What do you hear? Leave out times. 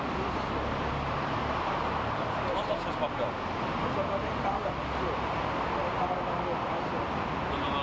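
Steady traffic noise from cars driving past on a busy multi-lane road, loud and unbroken throughout.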